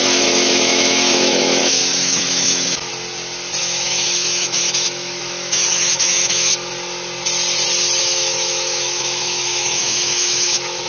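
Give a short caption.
Compressed-air spray gun hissing steadily as finish is sprayed onto a teak sofa, over a steady hum.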